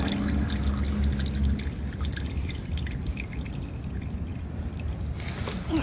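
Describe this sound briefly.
Used engine oil pouring and trickling from the oil filter mount into a drain pan as the filter comes off, with a steady low hum underneath.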